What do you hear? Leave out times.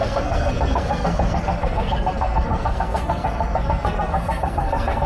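A cicada calling.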